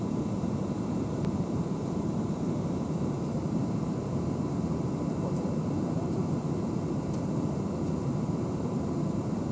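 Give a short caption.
Steady cabin noise of a jet airliner in cruise: a constant low rush of engines and airflow, with a faint steady high tone running through it.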